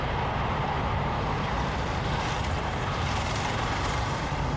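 Steady outdoor background rumble with no distinct events, typical of distant traffic or aircraft.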